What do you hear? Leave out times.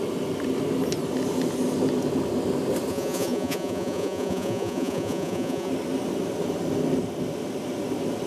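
Steady running noise of a passenger train heard from inside the carriage: the low rumble of wheels on the rails. A few faint, short high squeaks and clicks come through now and then.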